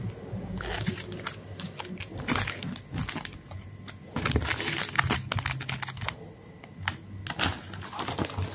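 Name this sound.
foil wrapper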